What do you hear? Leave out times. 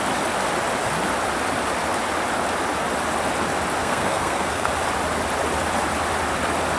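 Shallow river water rushing steadily over cobbles in a riffle.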